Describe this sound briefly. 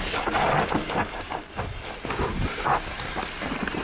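Mountain bike clattering over a rough trail on a descent: many quick, irregular knocks and rattles from the bike over a steady low rumble.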